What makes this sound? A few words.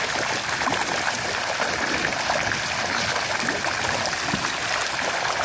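fountain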